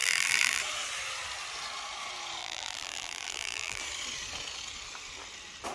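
Electric angle grinder with a cut-off wheel cutting through a car hood's sheet metal, released about a second in and winding down with a slowly falling whine. A light knock near the end.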